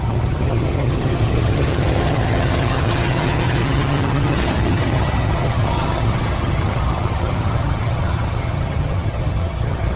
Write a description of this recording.
Se escucha los grillos, personas hablando, el sonido de bus, personas aplaudiendo. Se escucha un motor y un objeto caerse.